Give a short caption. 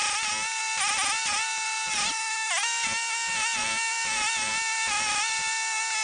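Toro STX-38 stump grinder running hard, its spinning cutter wheel grinding into a tree stump. A loud, steady mechanical whine that dips briefly in pitch now and then.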